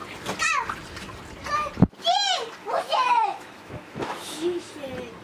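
A young child's high-pitched, wordless cries and exclamations, with water splashing as he wades in a shallow fish pond. A single sharp knock just under two seconds in.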